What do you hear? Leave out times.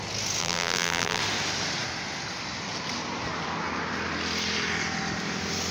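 Road traffic passing close by.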